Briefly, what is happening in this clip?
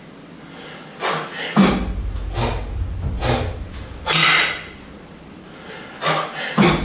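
Heavy breathing from a man jerking a pair of kettlebells.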